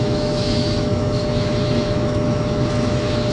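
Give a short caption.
Steady hum of machine-shop equipment, with a few steady tones over an even noise.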